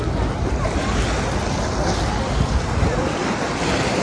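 Small lake waves washing onto a sandy shore, with wind buffeting the phone's microphone as a steady low rumble. Distant beachgoers' voices can be heard faintly.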